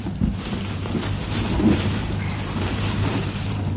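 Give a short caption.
Metallic foil gift wrap crinkling and tearing as a boxed toy is unwrapped.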